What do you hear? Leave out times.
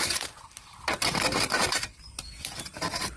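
Machete chopping at the base of a bamboo culm, with dry bamboo leaves and foliage rustling. Uneven bursts of rustling with short quiet gaps and a few sharp knocks.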